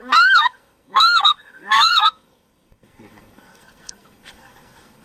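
Three loud, high-pitched goose honks in quick succession, each rising then falling in pitch, followed by faint distant sound.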